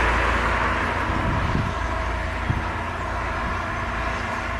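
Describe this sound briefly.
John Deere 7530 tractor's diesel engine running steadily under load as it pulls a plough.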